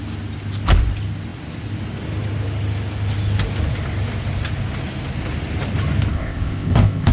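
Sharp knocks from work at a door opening during the test fit of an exterior door: one about half a second in, then two in quick succession near the end, over a steady low rumble.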